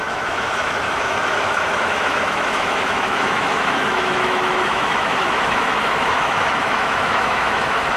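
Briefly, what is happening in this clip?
Approaching diesel freight train.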